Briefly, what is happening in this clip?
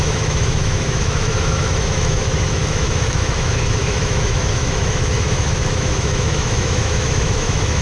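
A car being driven, with steady engine and road noise and no marked changes.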